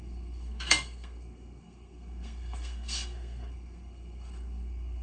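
Light clinks and taps of a thin aluminium aircraft rib being handled and pressed against a wooden workbench: one sharp clink about a second in, then a few softer knocks over the next few seconds. A steady low hum runs underneath.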